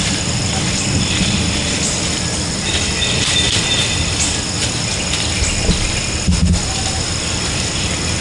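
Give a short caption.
Daytime woods ambience: insects holding a steady high-pitched drone over a low rumble, with short chirping calls coming and going.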